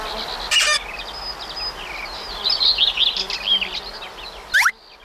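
Birds chirping and singing. A short loud burst comes about half a second in, and a quick rising glide in pitch comes about four and a half seconds in, after which the birdsong stops.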